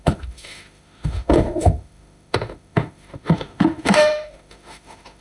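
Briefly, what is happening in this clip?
Plastic clicks and knocks of the filter and dust cup being fitted back onto a DeWalt DCV501HB 20V cordless hand vacuum.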